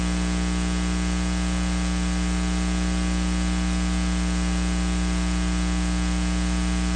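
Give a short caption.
Steady electrical hum with many overtones over a constant hiss; no sound from the aircraft or water.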